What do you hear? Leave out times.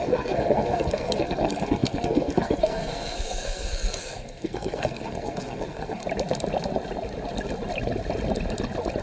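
Scuba diver breathing through a regulator, recorded underwater.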